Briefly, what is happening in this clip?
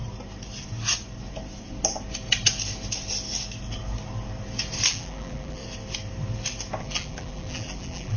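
Kitchen knife paring the skin off a raw taro corm.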